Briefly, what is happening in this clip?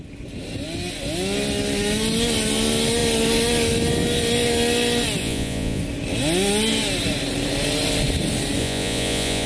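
Tractor-driven Woodland Mills TF46 PRO PTO wood chipper running and chipping branches.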